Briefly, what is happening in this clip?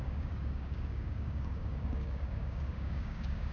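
Low traffic rumble.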